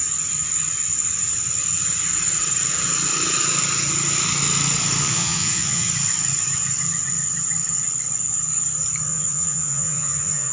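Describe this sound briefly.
A steady, high-pitched drone of insects, with the low engine hum of passing motorcycles coming and going beneath it.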